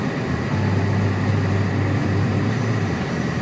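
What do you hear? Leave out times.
Steady car-cabin noise while driving on a slushy, snow-covered road: the engine's low rumble and the tyres on wet slush, with a thin steady whine running under it.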